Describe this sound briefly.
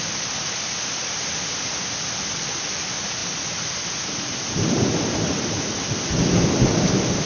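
Steady heavy rain hissing, with thunder.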